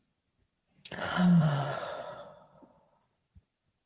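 A person's sigh: a breathy out-breath about a second in, with a short falling hum in the voice, fading out over nearly two seconds.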